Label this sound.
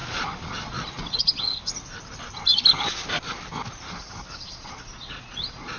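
bird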